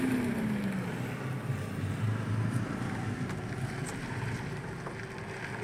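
Suzuki Swift hatchback's engine running as the car drives slowly past and pulls over. The engine note drops in pitch about half a second in as it slows.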